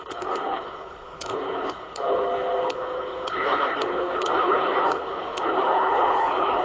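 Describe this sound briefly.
Galaxy DX 33 HML CB radio's speaker playing band static with snatches of distant voices and brief whistling tones as the channel selector is turned through the channels, with a light click at each step.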